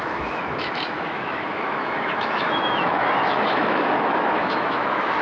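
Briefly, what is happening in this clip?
Outdoor city street ambience.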